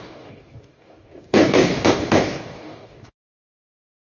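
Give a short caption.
Sharp, loud explosive bangs in three quick groups of two to four, each bang trailing off in an echo.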